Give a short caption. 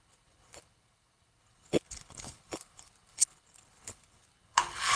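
Handling noise from a handheld phone camera being moved around.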